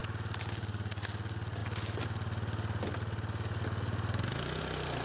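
Yamaha Rhino 450 UTV's single-cylinder four-stroke engine idling steadily, with a few crunching steps and knocks in the snow as the driver climbs aboard. About four and a half seconds in, the engine note changes as the machine starts to move off.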